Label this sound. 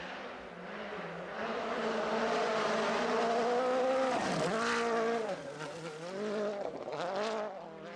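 rally car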